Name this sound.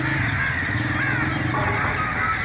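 engine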